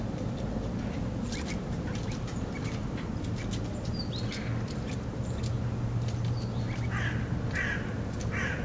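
A crow cawing several times in quick succession in the second half, over a steady low hum and scattered faint ticks.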